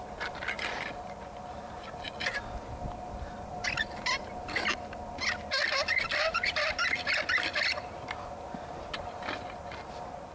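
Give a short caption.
Manual half-moon lawn edger cutting grass along a concrete edge.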